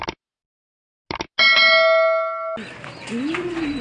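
A few short clicks, then a single bell-like ding that rings for about a second and is cut off abruptly.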